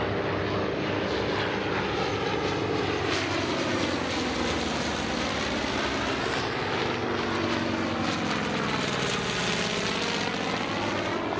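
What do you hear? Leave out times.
Radial piston engines of WWII-era propeller warplanes flying past low in a steady, loud drone. As each passes overhead, the sound sweeps down and back up with a whooshing, phasing sound.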